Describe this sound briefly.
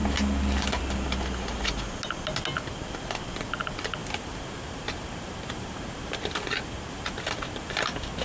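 Origami paper being folded and creased by hand: irregular crisp clicks, taps and crackles as the paper is pressed and flattened.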